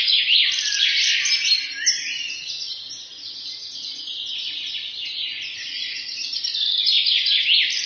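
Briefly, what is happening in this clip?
Onions frying in hot oil in a steel pot.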